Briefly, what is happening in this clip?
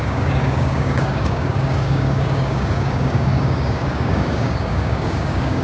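City street ambience dominated by road traffic: a steady low rumble of passing vehicles, with a few faint clicks.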